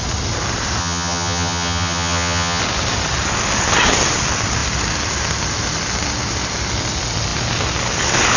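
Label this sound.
griddle sizzle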